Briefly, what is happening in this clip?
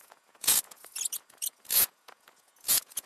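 A string of short, irregular scrapes and knocks, about a dozen brief sounds with no steady run of a motor, from a cordless drill and wooden boards being worked on a scrap-wood stand.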